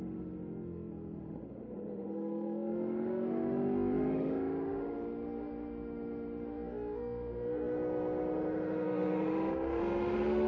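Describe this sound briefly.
Aprilia Tuono V4 Factory's V4 engine through an Arrow GP2 exhaust with the dB killer removed, at full track revs.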